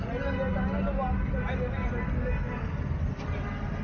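Steady low rumble of road traffic passing a roadside eatery, with people talking nearby and a single sharp click shortly before the end.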